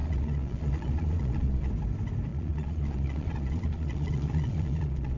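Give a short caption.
Semi-truck's diesel engine and road noise heard from inside the cab while cruising on the highway: a steady, deep running sound.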